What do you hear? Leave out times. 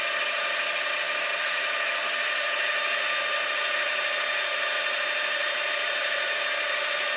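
A few short knocks.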